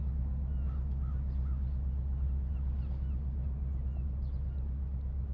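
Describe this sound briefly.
Gulls calling repeatedly in short clusters of cries over a loud, steady low rumble.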